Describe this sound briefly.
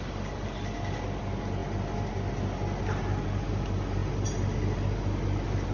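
A loud, steady low rumble with a fast, even throb, starting and stopping abruptly, with a few light clinks of dishes over it.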